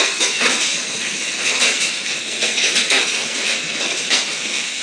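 Hail and heavy rain beating down: a steady dense hiss broken by frequent, irregular clattering hits.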